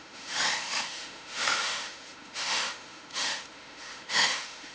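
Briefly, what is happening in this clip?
Water splashing in a steel wok as raw pig ears are dropped and pushed into the boiling water.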